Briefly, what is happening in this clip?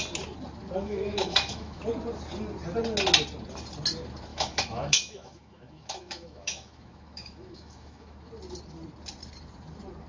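Metal clinks and taps of hand tools on the fittings of an oilless air compressor while the safety valve is being taken off.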